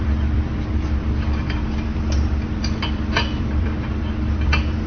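Light metal clicks and taps at irregular intervals as a Hemi valve spring compressor tool is handled and seated on the valve springs of a bare cylinder head, over a steady low hum.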